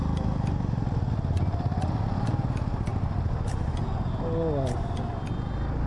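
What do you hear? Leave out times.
Yamaha MT-15 motorcycle's single-cylinder engine running at low speed, a steady low rumble throughout.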